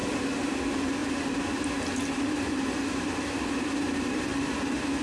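Steady low mechanical hum of a running fan or appliance, constant throughout.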